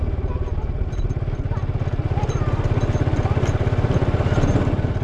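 Suzuki Gixxer 155's single-cylinder engine and exhaust running under way at low road speed: a steady, pulsing exhaust note that swells slightly about four and a half seconds in.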